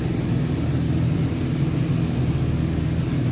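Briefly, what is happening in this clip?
Piston engine and propeller of a single-engine light airplane in flight, a steady low drone heard from inside the cockpit.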